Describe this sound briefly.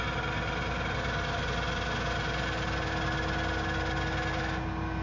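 John Deere 8260R tractor's 9.0-litre six-cylinder PowerTech diesel running steadily.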